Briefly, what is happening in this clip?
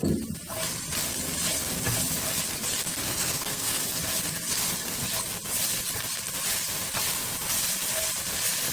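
Chopped garlic, scallion whites and dried red chilies sizzling in hot oil in a nonstick wok, starting suddenly as they drop in, stirred with a silicone spatula.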